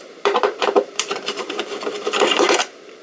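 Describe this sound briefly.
Small metallic clicks and scrapes from hands working an avionics module loose from its metal chassis, in several short irregular bursts with brief pauses between them.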